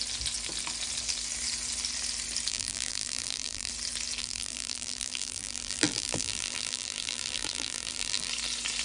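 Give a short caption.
Thick, chilli-masala-coated slices of large eggplant sizzling in hot oil in a nonstick frying pan.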